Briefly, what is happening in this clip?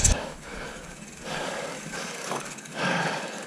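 Mountain bike rolling along a dirt singletrack, its tyres crunching and the bike rattling over the bumps in uneven swells.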